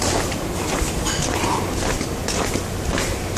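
Footsteps at a steady walking pace on a concrete alley surface, short scuffing steps roughly every half-second, over a low steady background hum.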